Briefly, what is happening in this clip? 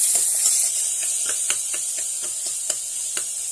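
Sliced onions and ginger paste sizzling in hot ghee and oil in an aluminium pressure cooker, stirred with a metal spoon that clicks and scrapes against the pot wall. The sizzle fades gradually.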